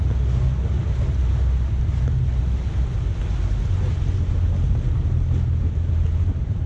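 Wind rushing over the microphone on a small boat running under outboard power, mixed with the steady drone of the outboard motor and the wash of water along the hull.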